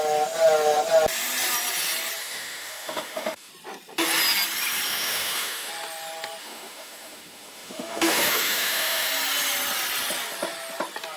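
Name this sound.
miter saw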